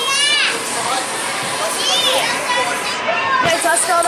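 Children's voices shouting and chattering, with two high calls that rise and fall, about half a second in and again at about two seconds.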